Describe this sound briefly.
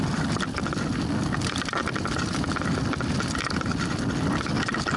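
Mountain bike running down a rough dirt singletrack: tyres on dirt and roots, with the chain and frame rattling continuously.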